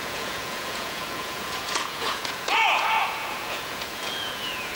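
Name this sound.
tennis serve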